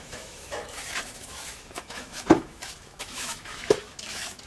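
Steel spatula swiping and scraping adhesive over reinforcing mesh on a plastered window reveal, in several short strokes, with two sharp knocks about a second and a half apart near the middle.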